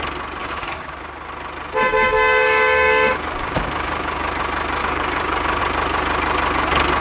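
Tractor engine running steadily, with a horn sounding once for about a second and a half, about two seconds in.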